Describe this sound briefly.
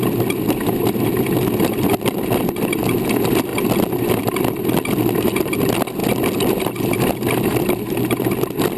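Wheelchair rolling over a dirt road: a steady, loud rumble with constant small knocks and rattles, picked up through a camera mounted low on the chair.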